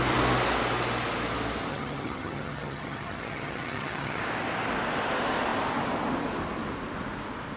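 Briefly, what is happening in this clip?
Road traffic passing by: four vehicles go by one after another, each a rushing noise that swells and fades.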